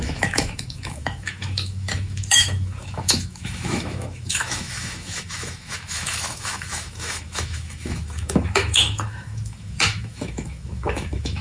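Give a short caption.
Eating sounds: chewing and picking meat from pork neck bones, with a few sharp clinks of a fork against a bowl.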